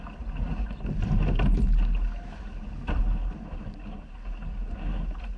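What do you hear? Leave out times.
Wind buffeting the microphone on a small sailing dinghy's bow, with water rushing and splashing against the hull.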